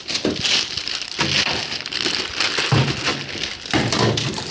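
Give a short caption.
Plastic wrapping and cardboard packaging crinkling and rustling as a car wind visor is pulled out of its box and plastic sleeve, with irregular sharper crunches throughout.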